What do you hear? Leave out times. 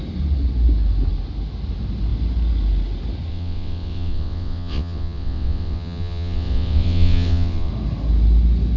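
Low, steady engine and road rumble heard from inside a car's cabin as it moves slowly in traffic on a wet road, swelling now and then, with a few short hisses.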